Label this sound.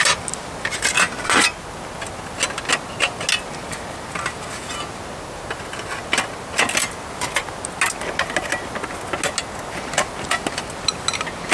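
fire bowl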